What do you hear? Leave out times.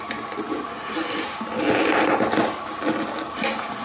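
Light clicks, taps and rustles of hands and needle-nose pliers working on a plastic car HVAC blend-door actuator, prying off its pressed-in parts.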